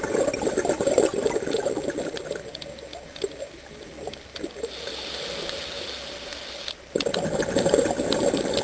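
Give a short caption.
Scuba diver's exhaled bubbles gurgling and rumbling, heard underwater through the camera housing.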